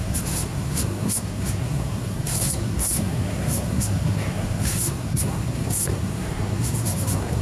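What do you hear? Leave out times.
Marker pen writing on a whiteboard: faint, quick, irregular strokes as the letters are drawn, over a low steady hum.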